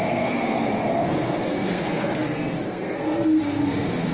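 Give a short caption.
Indistinct voices of people talking in a large hall over a steady background rumble.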